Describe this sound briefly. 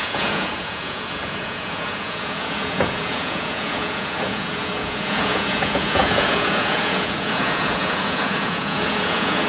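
Compressed air hissing from an air-hose blow nozzle, blowing steadily with surges and dips, with a few sharp knocks scattered through it.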